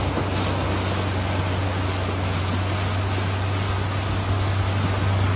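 Speedboat engine running steadily under way: a constant low drone over an even rush of water and wind.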